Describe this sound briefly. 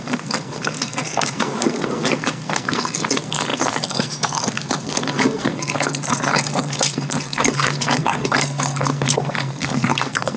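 Close-miked eating of a hot dog smothered in chili and cheese sauce: chewing and lip smacking, heard as a dense run of small wet clicks.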